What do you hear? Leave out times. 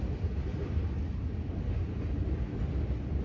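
Freight train cars, autoracks and a covered hopper, rolling past: a steady loud rumble of steel wheels on rail.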